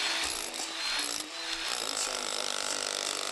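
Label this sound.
demolition hammer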